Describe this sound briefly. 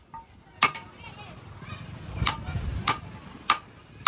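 Hand hammer forging a red-hot steel bar on an anvil.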